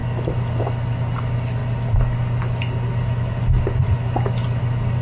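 A person drinking beer from a glass: faint sips and a few soft swallowing gulps, over a steady low hum.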